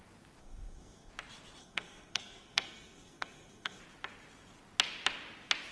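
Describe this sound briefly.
Chalk writing on a chalkboard: a run of sharp, irregular taps as the chalk strikes the board, with short scratchy strokes between them.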